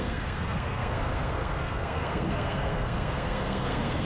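Revolt Volta RS7 scooter's 125cc GY6-type single-cylinder four-stroke engine running while riding at low speed, under a steady rumble of road and wind noise on the helmet-mounted microphone.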